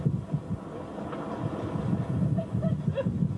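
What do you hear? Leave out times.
Steady rumble and rattle of a vehicle riding over a rough track, with wind on the microphone.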